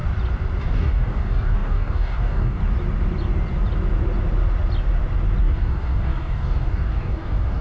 berlin, sonnenallee: aufgegebenes fimengelände - A100 - bauabschnitt 16 / federal motorway 100 - construction section 16: demolition of a logistics company
demolition of a logistics company, excavator with mounted jackhammer demolishes building elements
april 29, 2014